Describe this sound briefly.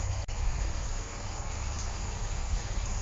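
Steady outdoor background noise.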